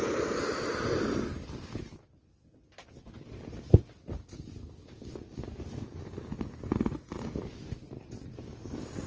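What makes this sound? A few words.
inflatable valve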